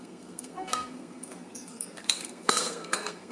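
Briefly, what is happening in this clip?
Metal spoon clinking and scraping against the inside of an aluminium pressure cooker as soaked dried peas and potatoes are stirred.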